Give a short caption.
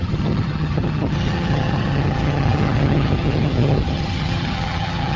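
Small outboard motor driving an inflatable dinghy at speed, with water rushing past and wind on the microphone.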